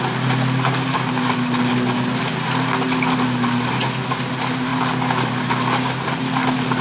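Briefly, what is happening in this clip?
Hoofbeats of an American Paint Horse mare walking on sand arena footing, with a steady low hum underneath.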